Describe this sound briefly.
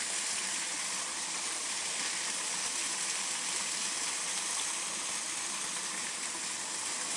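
Steady rushing of a small waterfall and mountain stream.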